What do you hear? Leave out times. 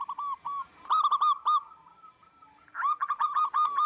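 Zebra dove (perkutut) cooing over and over in short phrases of quick stuttering notes.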